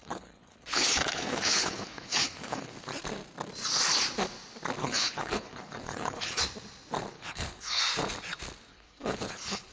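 A human voice making improvised, wordless mouth sounds, beatbox-like: irregular breathy bursts and clicks that start about half a second in and come in uneven clusters.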